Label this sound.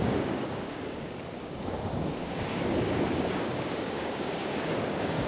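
rushing noise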